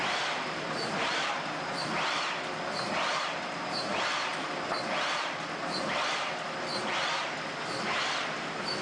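Automatic hot foil stamping machine running at a steady production speed, cycling about once a second. Each cycle is a rushing swell of noise with a faint click.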